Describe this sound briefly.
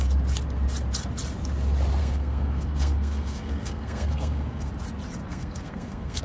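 A paintbrush's bristles scrubbing a wet, muddy rock in quick repeated strokes, washing mud off a fossil.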